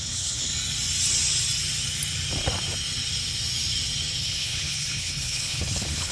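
Steady outdoor background hiss over a low rumble, swelling for a moment about a half to one and a half seconds in, with a few faint clicks about halfway and near the end.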